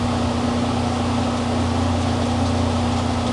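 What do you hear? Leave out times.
Steady low mechanical hum with a constant low tone, like a room appliance running.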